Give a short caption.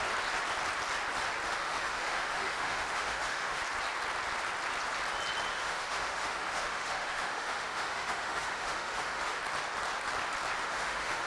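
Audience applauding steadily with the dense, even clatter of many hands clapping, at the close of a speech.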